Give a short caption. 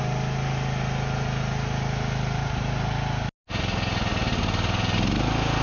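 Cub Cadet LT1018 riding lawn mower's engine running steadily as the tractor drives along.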